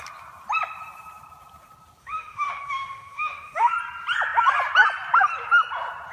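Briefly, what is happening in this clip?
A pack of hunting hounds baying together while running a scent trail: a continuous chorus of many overlapping calls.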